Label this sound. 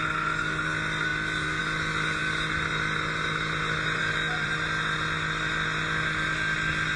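engine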